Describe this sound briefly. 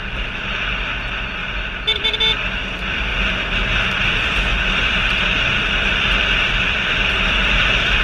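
Off-road motorcycle riding along a dirt track, its engine mixed with steady wind noise on the bike-mounted camera's microphone.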